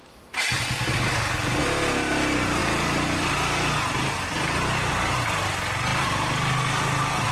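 KTM RC 125 single-cylinder motorcycle engine running steadily at low revs while ridden slowly on a punctured tyre. It starts suddenly just under a second in and drops away shortly before the end.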